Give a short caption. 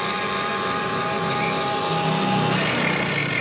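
Remote-control excavator's electric motors whining as it works.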